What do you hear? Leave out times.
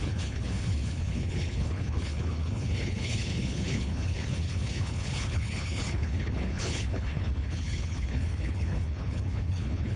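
Freight train of open-top gondola cars rolling past at close range: a steady heavy rumble of steel wheels on rail, with brief surges of higher-pitched wheel noise now and then.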